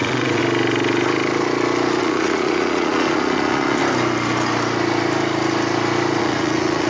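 A small engine running steadily at an even speed.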